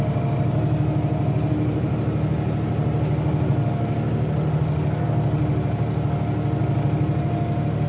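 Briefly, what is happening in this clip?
Tractor diesel engine running steadily under load while pulling a four-furrow plough.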